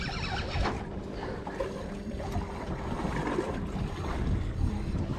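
Wind buffeting the microphone on a boat at sea, a steady low rumbling noise with water around the hull beneath it.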